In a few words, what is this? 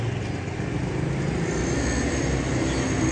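vehicle engine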